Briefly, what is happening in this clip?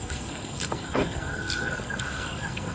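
Village chickens clucking in the background.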